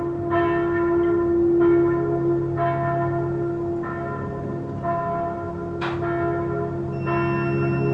clash of sounds, church bells tolling, my washing machine beeps the end of a spin, low flying propeller aircraft, and the siren test
recorded on a Zoom H5